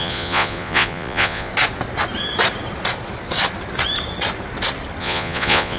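Footsteps on a trail, about two a second and unevenly spaced. A bird gives a short high chirp several times.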